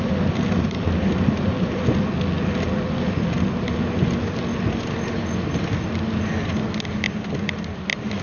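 A vehicle engine running steadily under way, with road and wind rumble. From about six and a half seconds in, a series of sharp clicks or rattles joins it.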